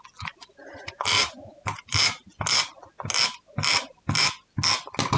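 Scrapbooking tape runner being pulled along the back of a thin paper strip in short strokes: about eight quick ratcheting rasps, roughly two a second, after a few small clicks as it is picked up.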